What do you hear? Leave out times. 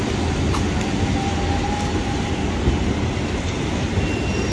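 City tram running on street track.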